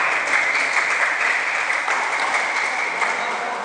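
Spectators applauding, a dense clapping that slowly fades.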